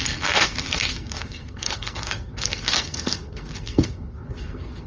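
Wrapper of a 1991 Score baseball card pack being torn open and crinkled in several short bursts, then the cards being handled, with a single sharp click about four seconds in.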